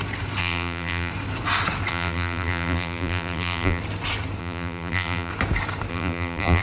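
A wooden spoon stirring thick tomato paste into ground beef in a nonstick pan: wet scraping and squelching, with a few short knocks of the spoon against the pan.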